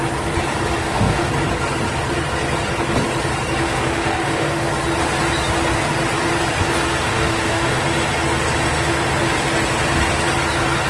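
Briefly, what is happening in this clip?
Steady machine hum with a constant pitch over a low rumble, like a motor running.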